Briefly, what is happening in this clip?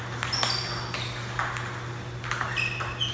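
Table tennis balls clicking sharply off paddles and the table in quick irregular strings during rallies, some hits leaving a short ringing tone. A steady low hum runs underneath.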